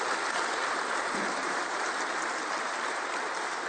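An audience applauding steadily with dense, even clapping.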